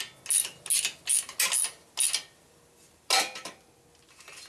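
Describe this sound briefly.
Hand ratchet clicking in quick runs with short pauses, drawing up the exhaust pipe's flange nuts at the cylinder head a little at a time.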